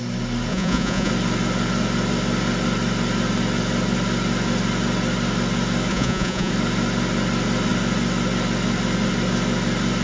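A steady low hum with a buzzy edge, made of several even tones, reaching full strength within the first second and holding unchanged.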